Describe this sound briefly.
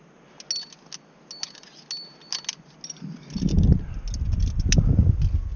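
Metal carabiners of climbing quickdraws clinking and jingling on a harness as they are handled and moved, in many scattered light chinks.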